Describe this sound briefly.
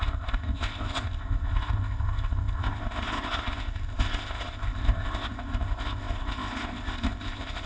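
Mitsubishi Lancer Evolution IX rally car heard from inside the cabin at speed on a gravel stage: its turbocharged four-cylinder engine running hard under load, mixed with loud, steady tyre and gravel noise.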